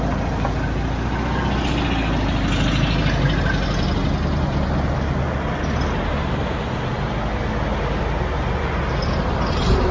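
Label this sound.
road traffic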